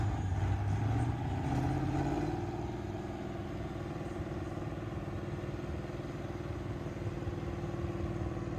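Vintage farm tractor engine revving up as it pulls against the weight sled, its pitch rising over the first two seconds or so, then running at a steady pitch, a little quieter, for the rest.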